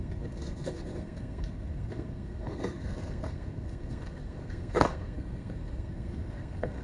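Scissors snipping through packing tape on a cardboard mailing box, with light clicks and rustling of tape and cardboard as the box is worked open. One sharp knock about five seconds in.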